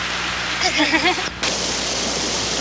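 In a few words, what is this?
running water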